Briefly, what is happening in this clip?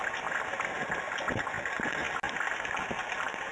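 Batter fritters deep-frying in hot oil in a pan.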